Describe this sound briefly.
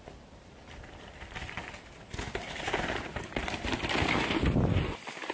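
Mountain bike riding a dirt forest trail: tyres rolling over loose dirt and the bike's chain and frame rattling.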